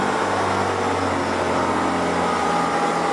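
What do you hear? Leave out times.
Class 165 diesel multiple unit pulling out of the station, its underfloor diesel engines working as it gathers speed past the platform.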